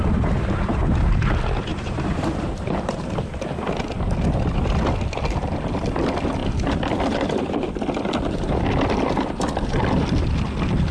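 Wind rumbling on the microphone over the rolling clatter of wheeled plastic coolers pulled along a dirt track, with scattered sharp clicks and knocks.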